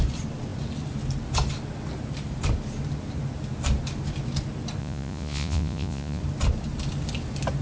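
Knife blade scraping and shaving soft pine knife scales by hand: a dozen or so short, scratchy strokes at irregular intervals.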